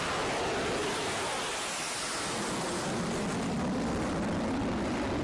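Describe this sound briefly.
Jet noise from F-15E Strike Eagle twin engines at take-off power as the jets take off one after another.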